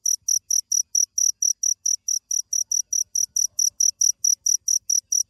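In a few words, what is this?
cricket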